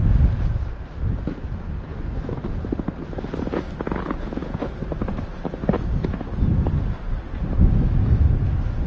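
Footsteps in fresh snow, irregular soft crunches, with wind buffeting the microphone as a steady low rumble.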